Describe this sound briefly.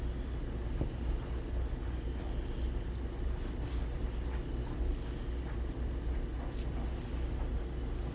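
A steady low hum.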